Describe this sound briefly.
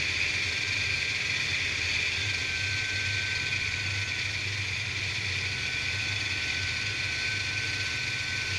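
Snowmobile running steadily along a trail, a constant engine and track drone heard from on the machine, with a thin high whine that comes and goes several times.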